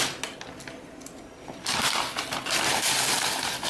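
A bag of 6 mm plastic airsoft BBs being picked up and handled: a sharp knock at the start, then from about halfway a loud, dense rattle of the loose pellets shifting inside the bag for about a second and a half.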